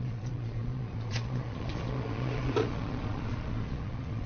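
Steady low hum with two light clicks. The second and louder click comes about two and a half seconds in, as the soldering iron is lifted off the circuit board and set down.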